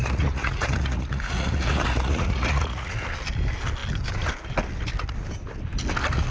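Footsteps in crampons crunching on glacier ice and snow, many short irregular crunches, over a constant rumble of wind on the microphone.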